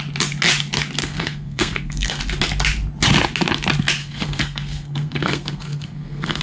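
Foil card-pack wrapper being torn and peeled open, crinkling and crackling in a quick run of sharp crinkles, the loudest a little over three seconds in.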